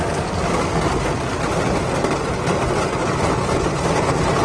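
Heavy rain pelting the car's glass and body, a steady hiss heard from inside the cabin, over the low hum of the car running.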